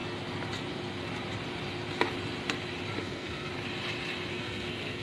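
Wooden spoon stirring chicken and masala in an aluminium rice-cooker pot, with one sharp knock of the spoon against the pot about one and a half seconds in and a lighter knock just after, over a steady background hum.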